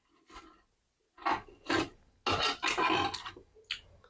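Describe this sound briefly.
A person chewing mouthfuls of pancit noodles and crispy scrambled egg close to the microphone, in short irregular bursts with silent gaps between, with a metal spoon and fork clinking and scraping in the pan.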